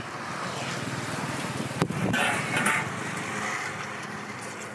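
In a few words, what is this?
utensils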